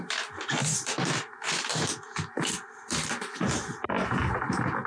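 Rustling and scuffing of a woven rug runner being lifted and laid back down over something hidden under it, with irregular knocks and shuffles of a person moving on a parquet floor.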